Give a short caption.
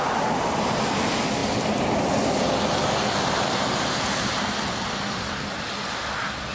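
Jet aircraft engines running at an airfield.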